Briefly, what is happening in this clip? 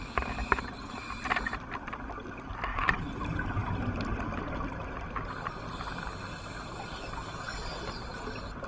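Scuba regulator breathing recorded underwater: exhaled bubbles gurgling in slow swells, with a few sharp clicks.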